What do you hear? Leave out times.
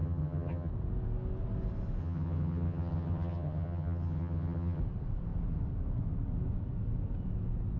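Tuned Seat Leon Cupra 1P's turbocharged 2.0-litre four-cylinder engine and exhaust, heard from inside the cabin, pulling hard uphill, its pitch climbing and dropping through the gears.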